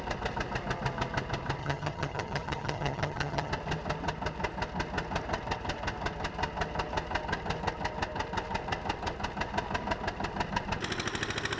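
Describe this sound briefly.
Single-cylinder diesel engine of a two-wheel walking tractor chugging steadily under load as it hauls a loaded trailer through deep mud, with a rapid, even beat.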